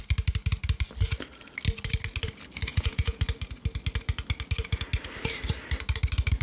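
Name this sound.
soda can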